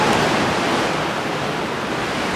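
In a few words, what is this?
surf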